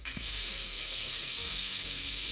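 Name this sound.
pressure cooker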